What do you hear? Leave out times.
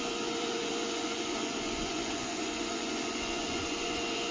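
Electric kitchen mixer grinder with a stainless steel jar grinding dry copra (dried coconut) pieces.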